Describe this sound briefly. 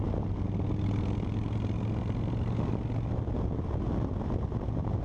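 Harley-Davidson Dyna Fat Bob's V-twin engine running at a steady cruising speed, a constant low drone mixed with heavy wind and road noise from riding at speed.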